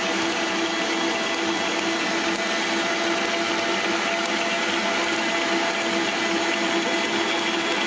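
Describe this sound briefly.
Stand mixer's motor running steadily at top speed, a dough hook kneading very wet pizza dough in a stainless steel bowl, with a constant motor whine.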